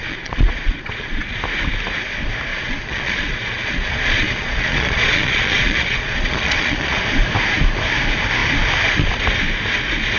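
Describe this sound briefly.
A Haflinger horse cantering over grass and dirt: repeated hoof strikes and movement under a steady rush of wind on the microphone.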